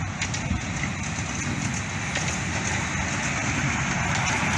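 Miniature steam locomotive 850 Lord Nelson hauling a passenger train towards the listener, its running noise growing steadily louder as it nears, with a few sharp clicks from the wheels on the track.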